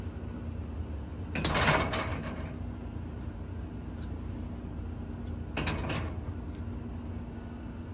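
Slatted louvre screen doors around an outdoor air-conditioner unit being pushed shut by hand, with two short knocks, a louder one about one and a half seconds in and another about five and a half seconds in, over a steady low hum.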